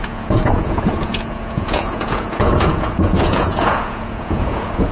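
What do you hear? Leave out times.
Knocks, thuds and scrapes of a boxy metal-cased appliance being turned and slid across a wooden workbench.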